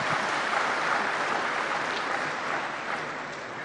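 Audience applauding, fairly faint, tapering off slightly toward the end.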